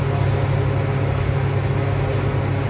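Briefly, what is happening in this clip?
A steady low machine hum, with a few faint light clicks.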